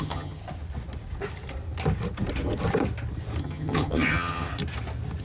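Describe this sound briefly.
Irregular metallic clicks, knocks and rattles of a helical steering cable being pushed by hand into a rotary boat-steering helm, its spiral-wound core ratcheting against the helm gear and getting harder to push. A steady low hum runs underneath.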